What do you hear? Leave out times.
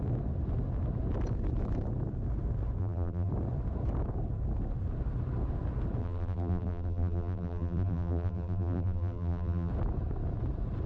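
Wind buffeting the camera microphone on a fast downhill ride, a steady heavy rumble, with a few faint clicks along the way.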